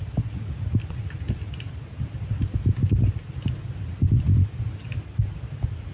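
Irregular low thuds and light clicks of close-up handling as small plastic bags of liquid ice cream mix are tied off and picked up, with a cluster of louder knocks about three and four seconds in.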